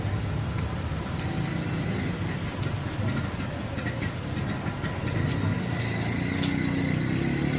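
Street traffic: motor vehicle engines running close by with a steady low hum, one engine rising in pitch over the last few seconds.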